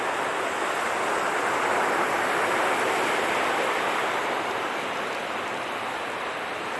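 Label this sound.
ocean waves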